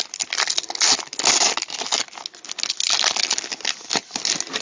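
Foil Pokémon card booster pack wrapper crinkling and tearing as it is worked open by hand, in irregular crackles, the loudest about a second in.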